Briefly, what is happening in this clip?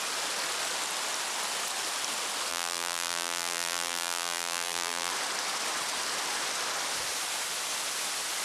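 Steady, hissing rush of a small waterfall: creek water pouring over flat rock ledges.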